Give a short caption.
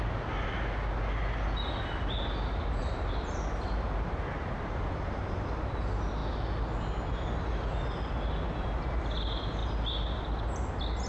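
Short series of harsh, crow-like bird calls, with higher calls later on, over a steady low rumble of background noise.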